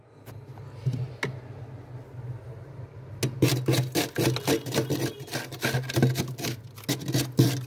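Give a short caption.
Metal spoon scraping the frost built up on a freezer's inner walls.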